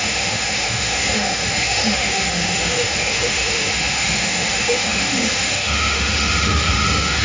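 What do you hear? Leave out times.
0 gauge model train running on the layout's track.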